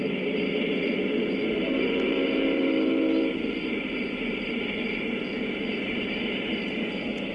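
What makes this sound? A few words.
model train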